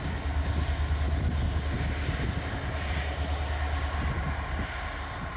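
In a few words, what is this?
diesel locomotive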